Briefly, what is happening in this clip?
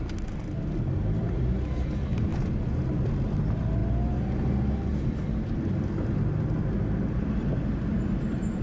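A car's engine and road noise heard from inside the cabin while driving.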